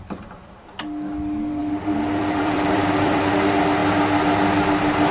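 A click as the rotary control knob of a Trotec TTK 75 E dehumidifier is turned about a second in, and the unit starts with a steady hum. From about two seconds in the rush of its blower fan spinning up rises and grows steadily louder. The fan is what is mostly heard; the compressor is barely audible.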